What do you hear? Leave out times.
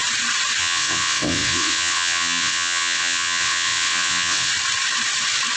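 Chicken pieces sizzling steadily in a pot as they brown, with two soft knocks in the later part.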